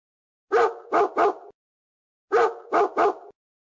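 A dog barking in two bursts of three barks, the second burst a match of the first.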